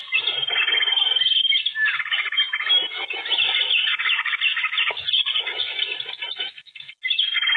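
Small songbirds chirping and chattering in dense bursts of quick, sweeping notes, with a short lull near the end before the chatter starts again.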